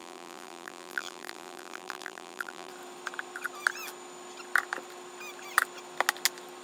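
Formula being made up: plastic clicks and taps as a scoop, a powder container and a feeding bottle are handled, with a short clatter near the end. A few short high-pitched squeaks come in between, over a faint steady hum.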